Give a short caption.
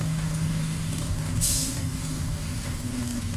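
Volkswagen Volksbus 9-160 city bus engine heard from inside the cabin. Its drone dies down gradually as the bus slows to a stop. Light clicks and rattles from the bus interior are scattered throughout.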